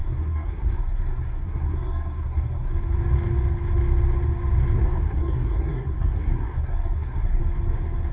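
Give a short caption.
Dodge Dart drag car's engine idling, a steady, loud low rumble.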